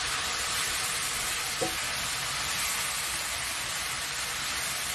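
Thin slices of beef brisket and green onion sizzling steadily in a hot nonstick frying pan with soy sauce and sugar, stirred and turned with a wooden spatula.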